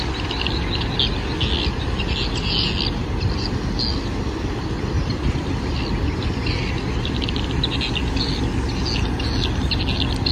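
Low steady rumble of a large container ship passing close by, with birds chirping in short, scattered bursts over it.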